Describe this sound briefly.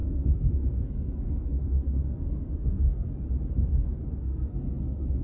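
Steady low road and engine rumble heard inside the cabin of a moving car.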